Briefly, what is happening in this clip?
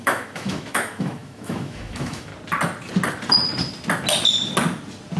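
Table tennis rally.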